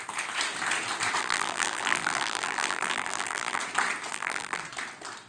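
Audience applauding, a room full of people clapping; it starts at once, holds steady, then thins out and stops near the end.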